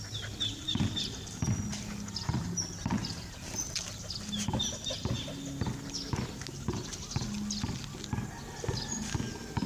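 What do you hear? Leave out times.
A basketball being dribbled on a concrete court.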